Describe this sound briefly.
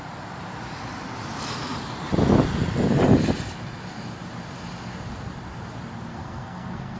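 Steady rush of wind and rain during a windy shower.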